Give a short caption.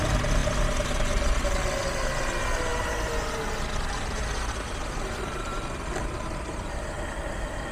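Electric mountainboard's Trampa steel helical gear drive (7:1 reduction) whining over the rumble of its wheels on pavement.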